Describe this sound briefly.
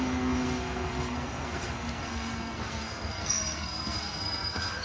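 Freightliner Class 70 diesel locomotive's GE PowerHaul V16 engine pulling away.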